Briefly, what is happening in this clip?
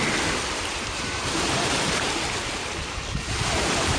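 Wind buffeting the microphone over choppy water, with small waves lapping at the water's edge.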